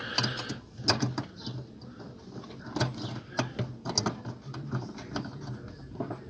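Irregular small plastic clicks and knocks as an H7 halogen bulb and fingers are worked blind against the back of a BMW E60 headlight housing, feeling for the socket opening. A faint low hum sits underneath.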